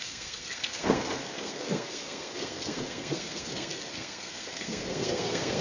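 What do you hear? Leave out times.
Thunderstorm.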